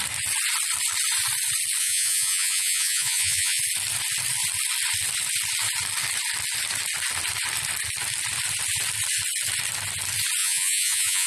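Vegetable fried rice being stirred in a frying pan with a wooden spatula: a steady sizzle, with the spatula scraping and clicking against the pan throughout.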